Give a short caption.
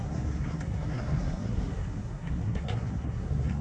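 Waterfowl calling from the pond.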